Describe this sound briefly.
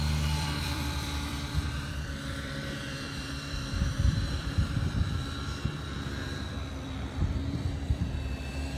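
Align T-Rex 550X electric RC helicopter in flight: the steady whir of its rotor blades and brushless motor.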